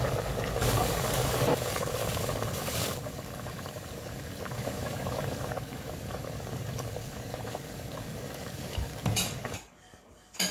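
Budae-jjigae (Korean army stew) boiling hard in a stainless steel pot, a steady bubbling with a sharp click about one and a half seconds in. The bubbling cuts off about nine and a half seconds in, and a few short knocks follow near the end.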